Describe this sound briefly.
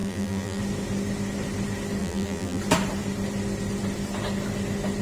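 Ferratti Ferro FCM 3605 espresso machine's pump humming steadily while a shot is being pulled, with a few light clicks.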